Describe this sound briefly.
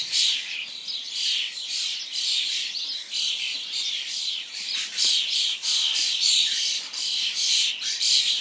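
A flock of common starlings, many of them young birds just out of the nest, calling all at once: a dense, unbroken chorus of many overlapping short calls.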